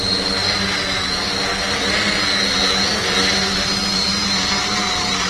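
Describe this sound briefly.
Electric quadcopter's four motors and propellers running steadily while it hovers low: an even hum with a high whine on top.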